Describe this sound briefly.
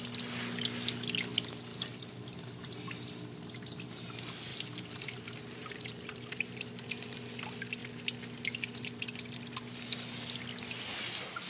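Water dripping and trickling in a rainforest vivarium's rain system.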